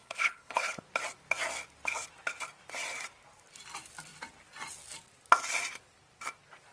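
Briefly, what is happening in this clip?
Wooden spoon scraping and knocking against a pot as thick caramel is scraped out into a dish: a quick run of short scrapes.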